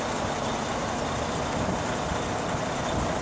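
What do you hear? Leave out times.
Western Star 4900SA dump truck's diesel engine idling steadily.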